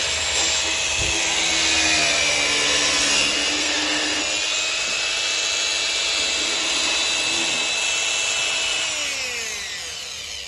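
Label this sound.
power tool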